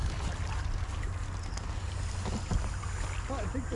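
Steady low wind rumble on the microphone, with faint voices murmuring in the second half.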